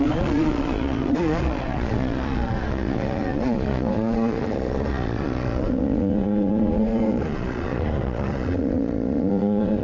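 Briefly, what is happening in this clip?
Dirt bike engines running under changing throttle, the pitch rising and falling over and over.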